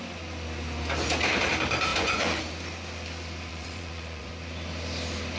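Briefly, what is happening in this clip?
Demolition excavator's diesel engine running steadily, its pitch shifting as it works. Several loud bursts of crashing and scraping debris come and go.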